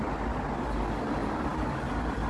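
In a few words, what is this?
light-rail train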